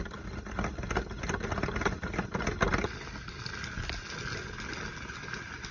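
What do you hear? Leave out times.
Abu Garcia Revo Beast 40 baitcasting reel cranked quickly by its handle as braided line winds onto the spool, making a mechanical whir with dense, rapid clicking and rattling.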